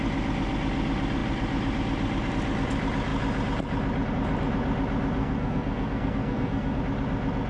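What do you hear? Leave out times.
The diesel engine of a Cat 349 EL excavator idling steadily.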